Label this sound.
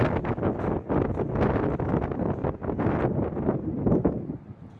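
wind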